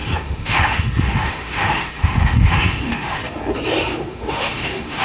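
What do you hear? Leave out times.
Metal spoon stirring a sauce in a nonstick saucepan, scraping against the bottom and sides of the pan in repeated irregular strokes.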